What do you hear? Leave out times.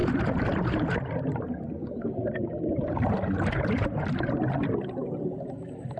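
Scuba regulator breathing underwater.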